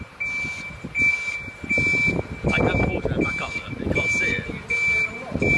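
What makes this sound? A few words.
reversing alarm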